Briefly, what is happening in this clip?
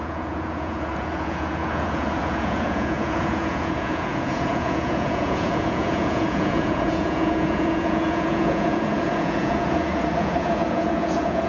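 Freight train rolling past, its cars' wheels running on the rails.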